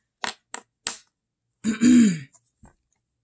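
Three quick, light snaps of tarot cards being flicked and laid on a table. About one and a half seconds in comes a short throat-clear, the loudest sound.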